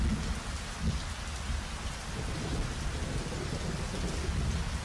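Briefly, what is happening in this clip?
Steady rain with low rumbling thunder underneath.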